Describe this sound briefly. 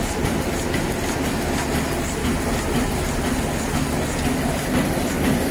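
An automatic cutlery flow-wrap packing machine running, with a steady mechanical hum and rapid, even clicking.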